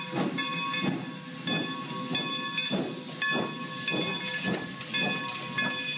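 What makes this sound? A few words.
steam locomotive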